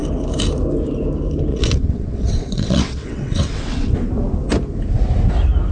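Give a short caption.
Small cleaver blade scraping and tapping on a plastic cutting board while a flounder is filleted, with a few sharp clicks scattered through, over a low steady hum.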